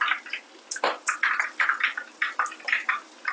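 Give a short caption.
Hot oil bubbling and crackling around a battered potato frying in a small pan, in a run of short, irregular pops and spatters.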